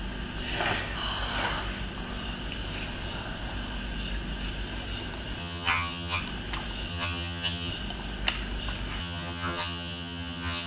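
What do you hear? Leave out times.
Close-miked eating of a large chili-oil-coated piece of seafood.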